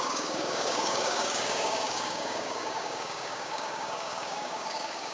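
Steady outdoor background noise with no calls, and a faint steady high tone joining about two seconds in.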